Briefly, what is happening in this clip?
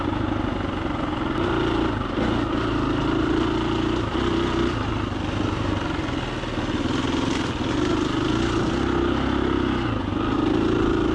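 KTM 350 EXC-F dirt bike's single-cylinder four-stroke engine running steadily as the bike is ridden along the trail, its note wavering slightly with the throttle.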